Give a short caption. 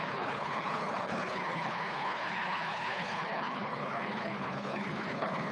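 Several saloon stock car engines running together in a race, revving and easing off so that their pitches keep rising and falling, with tyres skidding.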